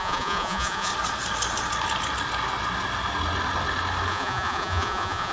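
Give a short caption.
LIGHT 'N' EASY robot vacuum cleaner running on a parquet floor with a steady motor whir.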